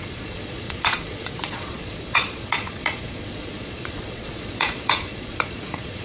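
Metal spoon clinking and scraping against a ceramic bowl while mashing and stirring a stiff cheese and mustard spread: about nine sharp, irregularly spaced clinks over a faint steady hiss.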